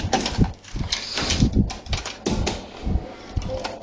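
Hard plastic toy belt parts, the DX Swordriver buckle and its red plastic strap, handled and fitted together: a run of irregular clicks, knocks and rattles.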